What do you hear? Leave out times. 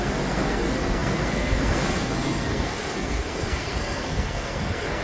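Wind blowing across the microphone over the rush of sea water streaming past a moving cruise ship's hull.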